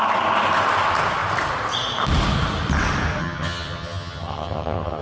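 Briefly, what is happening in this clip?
Men's voices shouting in a large, echoing sports hall.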